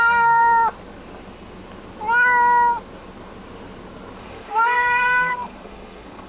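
Domestic cat meowing loudly from inside a pet carrier in a car, three long, steady-pitched meows over a constant low car hum, the protest of a cat upset at being driven.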